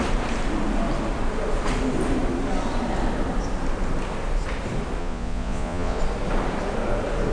Soundscapes > Indoors
AMBPubl People viewing sculptures at an art gallery with creaking boards, Ronneby, Sweden
Recorded 14:56 04/05/25 Inside the Ronneby culture center, there’s a touring Swedish sculptors' installation which is placed in the largest hall. People take informational papers and walk around and converse while observing the works. There’s plenty of creaking from the wooden floorboards and reverb in the hall. Zoom H5 recorder, track length cut otherwise unedited.
Art, Boards, Creaking, Culture, Echo, Field-Recording, Floor, Gallery, Hall, Murmur, Papers, People, Reverb, Ronneby, Sweden, Swedish, Talking, Walking, Wooden